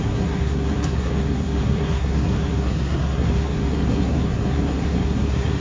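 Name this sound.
car engine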